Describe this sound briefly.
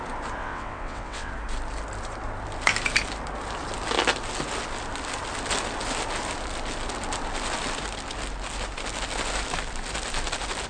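Potting soil pouring and pattering out of a plastic bag into a planter box, with the bag's plastic crinkling and rustling as it is handled.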